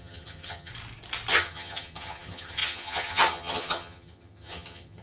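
Foil wrapper of a 2021 Luminance football card pack crinkling as it is torn open by hand, in irregular bursts of rustling that are loudest about one and a half and three and a half seconds in and thin out near the end.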